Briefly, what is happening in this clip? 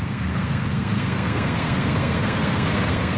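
Steady wash of sea surf breaking on the beach, with wind buffeting the microphone and adding a low rumble.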